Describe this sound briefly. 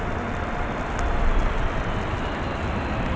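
Boeing 747-8 Freighter's four GEnx turbofans running through the flare and touchdown on a wet runway, a steady jet rumble with a faint falling whine.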